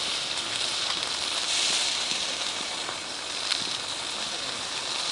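Pork ribs sizzling with a steady hiss as they grill over wood embers and are basted with sauce, with a few sharp crackles from the fire, the clearest about three and a half seconds in.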